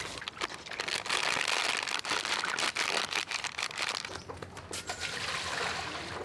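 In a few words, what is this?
plastic packet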